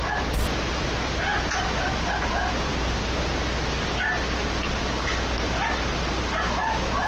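A dog whimpering faintly in short, high-pitched whines that come in small clusters several times.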